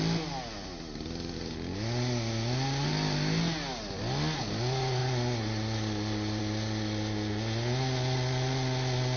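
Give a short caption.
Two-stroke chainsaw running at high revs while cutting into a tree trunk for felling.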